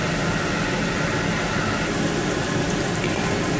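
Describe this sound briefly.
Marinated chicken leg pieces sizzling steadily as they deep-fry in hot oil in an iron wok.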